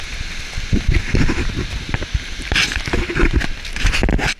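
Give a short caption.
Strong gusty wind buffeting the microphone in irregular low blasts over a steady high hiss of blowing snow and spray.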